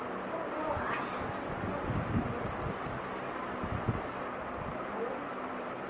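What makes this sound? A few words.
room tone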